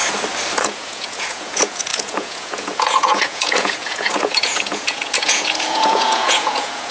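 Scattered light metallic clicks and taps of a small steel bar clamp being handled, slid into place and tightened across a glued split in an oak chair part.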